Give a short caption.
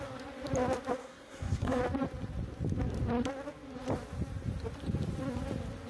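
Swarm of honeybees buzzing steadily around an opened hive.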